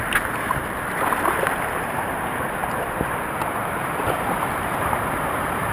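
A steady rush of small waves washing in over the sand, with two Staffordshire bull terriers splashing through the shallows.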